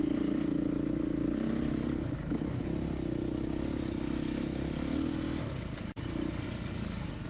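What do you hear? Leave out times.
Vintage vehicle's engine running continuously with a steady drone, its pitch shifting a little as it goes.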